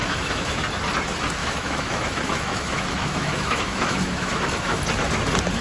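Rain falling steadily: an even hiss with faint scattered ticks of drops.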